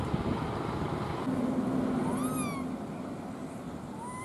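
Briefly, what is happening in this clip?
Rhesus macaque coo calls.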